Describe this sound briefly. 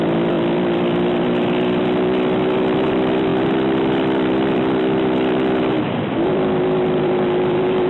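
Honda CG 125 Titan's single-cylinder four-stroke engine pulling under way.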